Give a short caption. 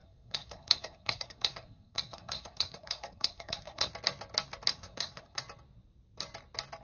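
Royal Standard manual typewriter being typed on.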